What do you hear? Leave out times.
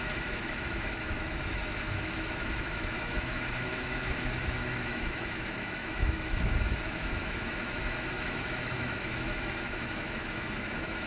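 Cable car running on its street track, with a steady rumble and clatter and a few faint steady tones from the moving cable and running gear.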